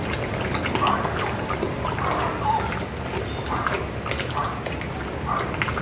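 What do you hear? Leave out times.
A stick stirring a thick, thickening liquid mix in a plastic bucket.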